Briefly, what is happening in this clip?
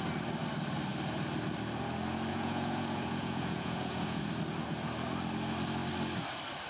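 ATV engine held at high revs under load as the quad churns through a deep mud hole.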